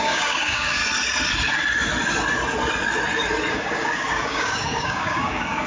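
Toy model train running along a plastic track: a steady mechanical whir that grows a little fainter in the second half as the train moves away.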